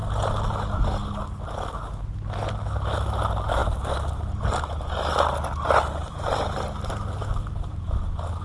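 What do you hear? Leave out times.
Small electric RC truck driving over dirt, gravel and grass, its running noise coming and going, over a steady low hum.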